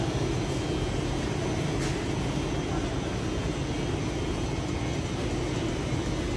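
Steady low rumble and hiss of supermarket background noise, with a light click about two seconds in.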